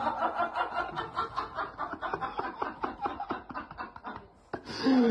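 A person laughing in a long run of quick snickering bursts that stops about four seconds in. A voice with a rising and falling pitch follows near the end.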